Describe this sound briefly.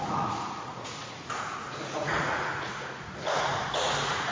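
Table tennis rally: the ball clicking off the paddles and the table in a quick, steady run of hits, with short pauses between points.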